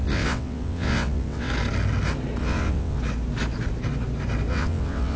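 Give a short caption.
Extra-fine nib of a Faber-Castell Hexo fountain pen scratching across paper in many short, quick strokes.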